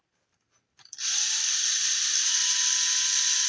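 Cordless drill-driver starting about a second in, its whine rising as it spins up and then running steadily while it backs a screw out of a 3D-printed plastic part.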